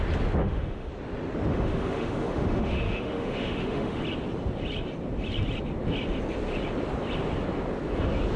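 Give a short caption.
Wind buffeting the microphone over surf washing on a sand beach.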